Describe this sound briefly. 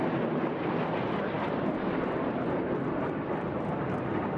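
Formation of BAE Hawk T1 jets passing overhead, their jet engines making a loud, steady rushing noise throughout.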